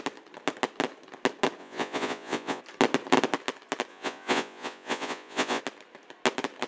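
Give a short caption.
Fireworks display with aerial shells bursting in quick succession.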